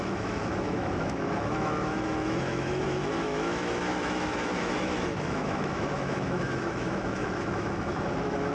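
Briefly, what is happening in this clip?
A dirt Super Late Model race car's V8 engine at racing speed, heard from inside the cockpit.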